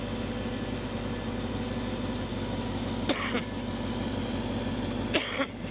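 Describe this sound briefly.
Fire engine running steadily, pumping water to the hose lines.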